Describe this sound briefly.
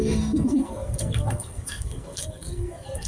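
Birds calling in the background.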